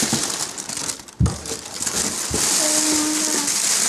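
Plastic wrapping and a cardboard box crinkling and rustling as a plastic-wrapped randoseru school backpack is unpacked, with a single thump about a second in.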